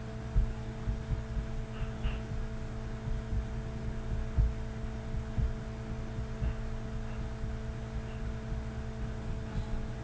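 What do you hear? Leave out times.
Steady hum with several fixed tones, over irregular low thuds and rumble.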